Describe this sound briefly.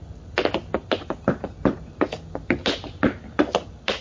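Tap dancing.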